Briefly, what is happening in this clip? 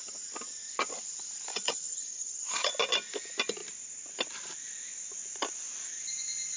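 Ice cubes clinking against a stainless steel camping cup as they are poured in and settle: scattered sharp clinks, some in quick clusters, over a steady high drone of insects.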